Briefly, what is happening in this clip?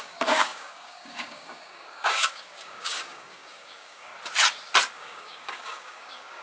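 A few short, separate scraping and rubbing sounds at irregular intervals.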